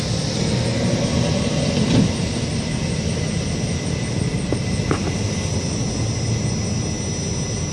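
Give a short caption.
Steady low rumble under a continuous high insect trill.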